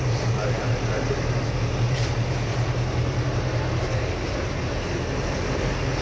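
A bus running, heard from inside the passenger cabin: a steady low engine hum over even road noise, the hum easing a little about four seconds in.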